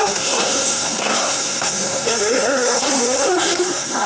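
Fresh squid stir-frying in a large wok: a steady sizzle, with repeated clacks and scrapes of a metal ladle and spatula turning the pieces against the wok.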